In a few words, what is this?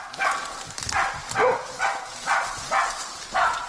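dog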